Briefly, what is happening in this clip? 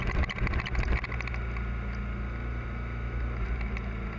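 Motorcycle engine running under way, its pitch rising and falling through the bends.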